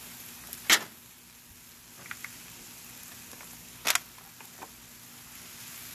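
Vegetables and bean sprouts sizzling steadily on a hot flat-top griddle as cold cooked rice goes onto it, with two sharp clacks about a second and a half and four seconds in and a few lighter clicks between.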